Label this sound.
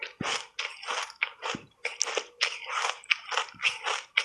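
ice chewing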